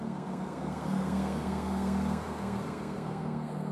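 A motor vehicle's engine running with a steady low hum.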